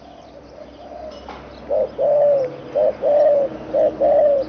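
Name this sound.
dove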